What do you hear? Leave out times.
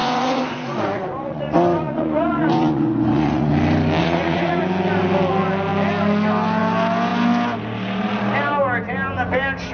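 Street cars accelerating hard on a drag strip: engines at full throttle, pitch climbing through each gear and dropping at the shifts, over several long pulls one after another.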